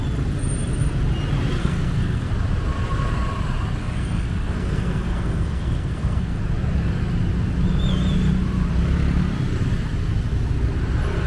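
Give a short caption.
Steady road traffic: a constant low rumble of passing vehicles.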